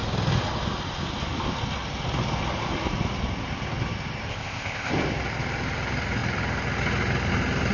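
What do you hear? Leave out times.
Drum wood chipper running.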